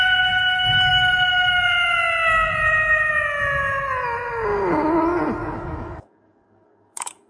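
Domestic cat letting out one long, drawn-out yowl into a microphone, held on a steady pitch, then sinking and breaking off about five and a half seconds in. A short click follows near the end.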